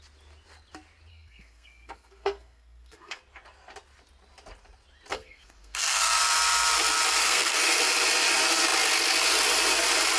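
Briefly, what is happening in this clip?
Makita DUC101 18V cordless pruning saw, a small battery chainsaw, cutting through a log.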